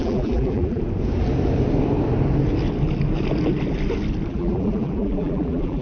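Steady wind buffeting the microphone on an open boat, with water splashing beside the hull as something is thrown in, the splashing most noticeable about two and a half to three and a half seconds in.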